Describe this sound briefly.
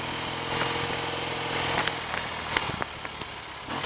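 BSA A65 650 cc parallel-twin engine, freshly rebuilt and being run in, pulling on the road: its note rises and falls several times as the rider accelerates and backs off, with brief dips between, over steady wind noise on the microphone.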